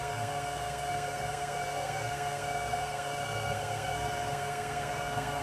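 Propane radiant heater burning on a cold start: a faint, steady hum with a few held tones.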